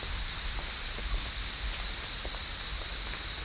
Tianmu, Shilin District - Hiking trails
Trail, Stream flow of sound, Cicadas, Frogs calling, Sony PCM D50 + Soundman OKM II
新北市 (New Taipei City), 中華民國, June 2013